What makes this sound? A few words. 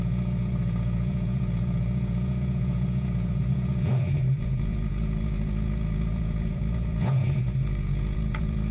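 motorcycle engine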